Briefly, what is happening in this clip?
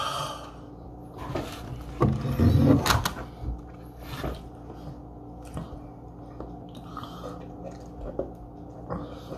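Handling noises at a wooden table.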